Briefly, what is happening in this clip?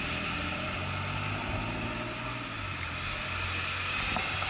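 Street traffic and road noise heard from a bicycle-mounted camera, with wind rumble and a steady high whine throughout.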